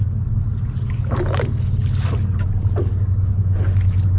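Steady low rumble of wind on the microphone, with a few faint short splashes from hassa moving in the flooded grass at the water's edge.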